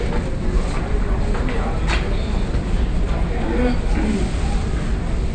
Minquan West Road - in the MRT Station